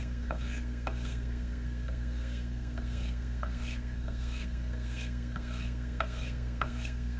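A knife blade being stropped by hand: faint, soft rubbing strokes, about two a second, with light ticks as the blade is turned between strokes.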